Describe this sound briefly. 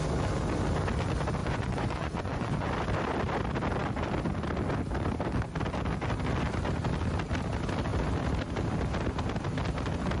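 Small fishing boat's outboard motor running at speed, with water rushing and spraying past the hull and heavy wind buffeting the microphone.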